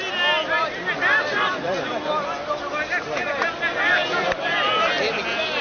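Several voices shouting and calling over one another on a football pitch during a stoppage in play, the calls overlapping throughout.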